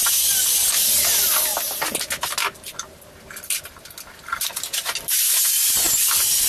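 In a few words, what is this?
angle grinder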